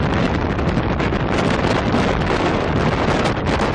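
Strong wind blowing across the open deck of a cruise ship in a storm, buffeting the microphone with a loud, steady rush.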